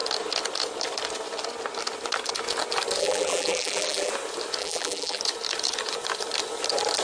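Hands handling and pressing a small component into a shop vac's opened plastic housing: scattered light clicks, taps and crinkling, over a faint steady hum.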